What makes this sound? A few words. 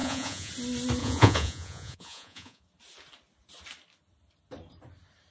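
frying pan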